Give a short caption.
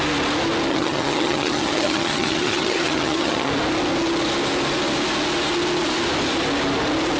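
Motorcycle engine running hard as the bike circles the vertical wooden wall of a wall-of-death drum, very loud and continuous.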